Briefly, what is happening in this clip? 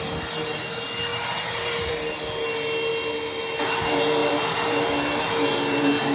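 Dirt Devil SD12000 corded hand vacuum running on carpeted stairs: a steady motor whine under the hiss of suction.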